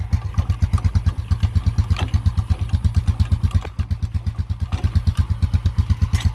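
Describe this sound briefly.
Honda ATV's single-cylinder engine idling with a fast, even pulse. A few short metallic clicks from a trailer jack being hand-cranked and the hitch being handled.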